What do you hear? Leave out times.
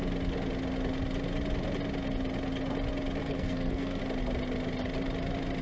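Outboard motor running steadily at trolling speed: a constant engine hum, its pitch wavering slightly, over a low rumble.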